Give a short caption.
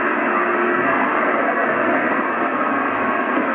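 CB radio receiver on channel 28 hissing with static, heard through its narrow radio speaker.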